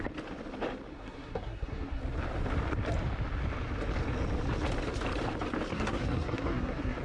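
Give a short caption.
Mountain bike rolling fast over a loose gravel trail: tyres crunching on stones and the bike clattering, under heavy wind rumble on the camera's microphone.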